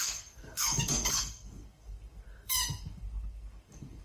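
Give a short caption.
Rubber squeaky ball toy squeaking over and over as a miniature dachshund puppy bites and chews it.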